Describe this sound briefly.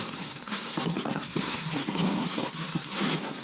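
Foil-jacketed insulated flexible ventilation duct crinkling and crackling as it is squeezed and worked by hand.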